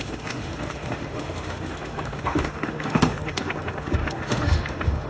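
Pot of beef and green bean soup simmering on the stove, the broth bubbling with many small irregular pops and a few duller knocks.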